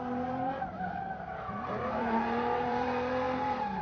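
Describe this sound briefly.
Drift car's engine revving hard and dropping back again and again as it slides, its pitch climbing and falling repeatedly, with the tyres squealing and skidding on the asphalt.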